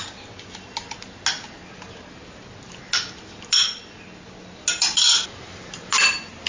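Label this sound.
drinking glass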